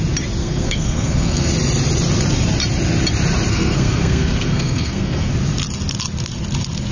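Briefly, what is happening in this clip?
Stainless spoon and fork clinking and scraping against a ceramic plate while eating, in scattered short clicks. A steady low rumble of road traffic runs underneath and is the loudest sound.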